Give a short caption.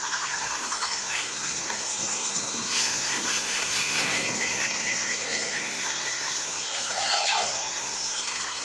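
Insects and birds outdoors: a steady high-pitched insect shrill.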